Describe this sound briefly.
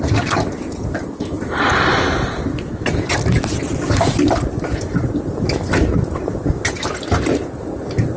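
Water lapping and slapping irregularly against the hull of a small boat.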